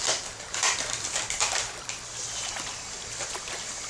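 Tarot cards being handled and drawn from the deck: a few short soft clicks and card snaps in the first two seconds, then only a faint low hum.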